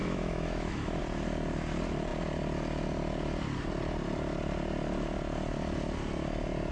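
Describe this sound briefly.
450cc four-stroke single-cylinder dirt bike engine under way.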